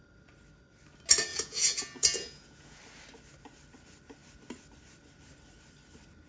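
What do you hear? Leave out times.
Wire balloon whisk rattling and clinking against the sides of a stainless steel mixing bowl while whisking liquid cheesecake batter.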